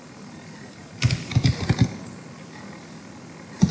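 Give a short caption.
Typing on a computer keyboard.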